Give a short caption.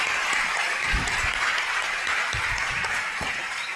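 Audience applauding.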